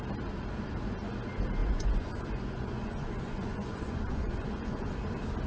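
Steady low rumble of a car's tyres and engine heard from inside the cabin while driving, with a brief louder low thump about one and a half seconds in.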